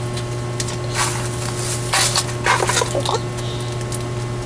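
Crinkle-cut shredded paper filler rustling in a cardboard box as a hand digs through it, in a few short bursts.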